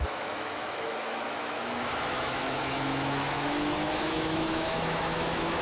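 Compound-turbocharged 2004 Dodge Ram 2500's 5.9 L Cummins inline-six diesel making a pull on a chassis dyno: the engine note climbs from about two seconds in while a high turbo whistle rises steeply, holds, and then falls away near the end. The engine is hurt, running on basically five cylinders.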